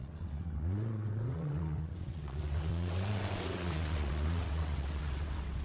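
Off-road 4x4 engine revving, its pitch rising and falling, then wheels churning through muddy water with a rush of splashing about two seconds in, over the engine's steady low drone.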